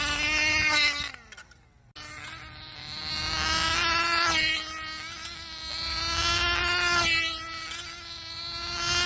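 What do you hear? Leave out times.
Cox .049 two-stroke glow engine of a tether car running flat out on a circle.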